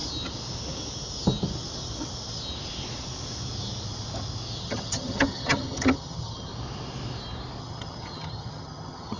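Steady chirring of insects in the background, with a single knock about one and a half seconds in and a quick run of five or six sharp clicks and knocks a little past the middle.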